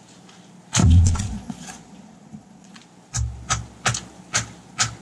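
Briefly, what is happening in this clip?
Hatchet chopping wood on a stump chopping block.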